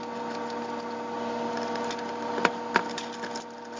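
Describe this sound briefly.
A wrench and small metal parts working loose the bolts on a heater core's valve and tube fittings.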